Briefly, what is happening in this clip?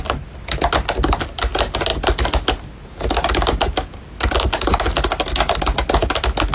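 Typing on a ROYCHE Disney Mickey Mouse retro membrane keyboard with round typewriter-style keycaps.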